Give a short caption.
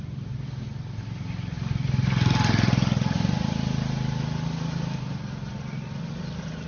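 A motor vehicle passing by.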